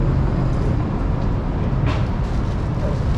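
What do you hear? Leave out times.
Busy city ambience.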